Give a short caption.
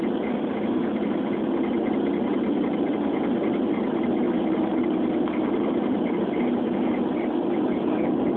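Heavy Volvo truck diesel engines running steadily.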